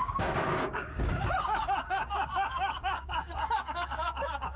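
Several people laughing hard inside a pickup's cab, a quick run of short rising-and-falling ha's, just after a brief loud burst of noise in the first second.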